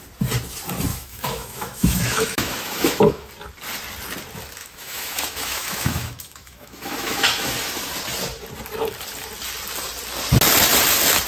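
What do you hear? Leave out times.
Hands unpacking a cardboard box: knocks and scrapes of the box and its contents, rustling and crinkling of honeycomb kraft packing paper and tissue paper, and clinks of ceramic dishes being unwrapped.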